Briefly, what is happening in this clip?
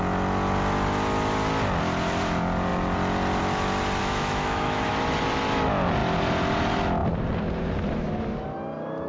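The stock Dodge Demon 170's supercharged 6.2-litre HEMI V8 at full throttle.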